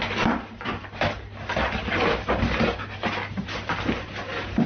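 A pet dog whining softly amid scattered short rustles, with one sharp knock about half a second in.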